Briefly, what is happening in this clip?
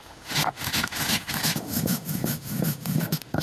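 Mustard seeds ground by hand on a flat stone slab with a stone roller (sil-nora).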